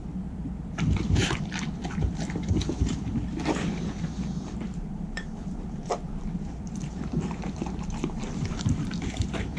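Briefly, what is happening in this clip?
Welsh corgis chewing and licking at bits of pork held out in hands, with soft, irregular mouth clicks and lip smacks.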